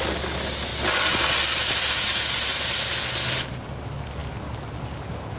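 Aerosol wasp-killer spray jetting from the can: a steady hiss that gets much louder about a second in and cuts off sharply after about three and a half seconds.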